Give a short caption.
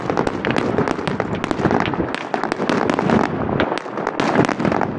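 Professional fireworks display going off continuously: rapid bangs and crackling of aerial shells.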